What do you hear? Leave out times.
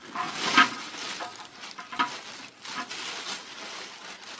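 Irregular clatter of objects being handled: sharp knocks and clinks like metal cookware and utensils, with stretches of scraping and rustling between them.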